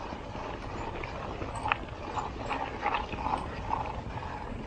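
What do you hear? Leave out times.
Polygon Xtrada 5 mountain bike rolling over a rough rock slab: small irregular knocks and rattles from the bike over a steady low rumble.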